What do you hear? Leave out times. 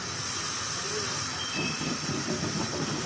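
Faber glass-top gas hob burners being lit and burning, giving a steady hiss of gas and flame.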